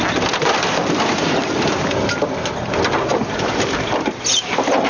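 Outdoor wind buffeting the microphone: a steady rushing noise with small crackles, and a brief high chirp about four and a half seconds in.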